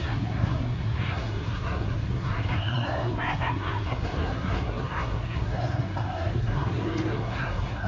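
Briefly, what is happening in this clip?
Busy street-market ambience: people talking in the background and motorbikes running, over a steady low rumble.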